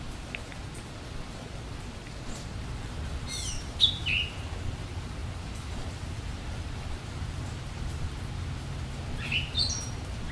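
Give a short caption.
Bird calls slowed to a quarter of their speed, so they come out lower and drawn out.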